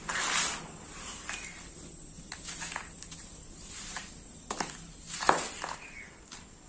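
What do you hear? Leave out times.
Hands scooping, rubbing and crumbling dry sand-cement powder in a bowl: irregular soft gritty rustles and sifting crunches.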